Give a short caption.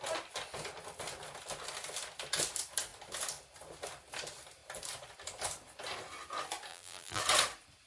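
Hand-cranked die-cutting machine feeding a die sandwich through its rollers.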